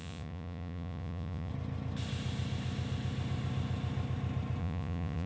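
Air-ride suspension on a stanced Subaru Impreza WRX STI dumping to its lowest setting: a short hiss of venting air, then a longer hiss from about one and a half seconds in until near the end as the car drops. The STI's turbocharged flat-four idles steadily underneath.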